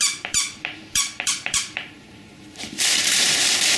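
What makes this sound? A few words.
squeaky toy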